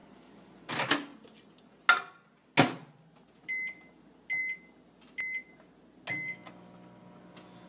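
A microwave oven: a few loud knocks, then four keypad beeps about a second apart as a one-minute cook time is entered and started, then the oven's steady low hum as it begins running.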